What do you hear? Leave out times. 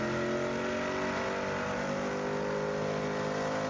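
Late-1970s Ford pickup's engine under full load, pulling a weight-transfer sled on dirt.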